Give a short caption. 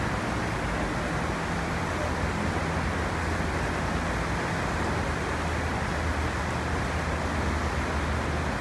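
River in flood after heavy rain: fast brown floodwater rushing in a steady, unbroken hiss.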